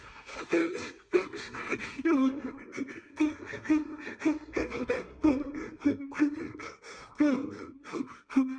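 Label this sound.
human gasping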